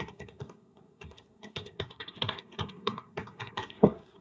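Typing on a computer keyboard: a quick, uneven run of keystrokes, about four a second, ending in one louder keystroke about three and a half seconds in.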